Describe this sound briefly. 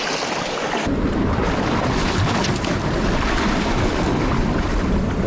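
Wind buffeting the microphone over the wash of the sea against rocks.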